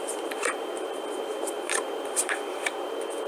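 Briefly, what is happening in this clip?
Playing cards being handled: short, sharp snaps and flicks at irregular intervals as cards are drawn from the hand and put down on the piles.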